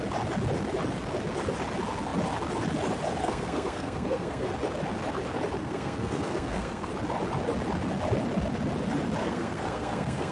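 Wind rushing over the camera microphone while cycling along a paved road, a steady buffeting noise.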